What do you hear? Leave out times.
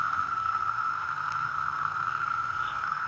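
Massed chorus of 17-year periodical cicadas of the northern Illinois brood (Brood XIII) calling from the trees: a steady, unbroken, shrill high drone at one pitch.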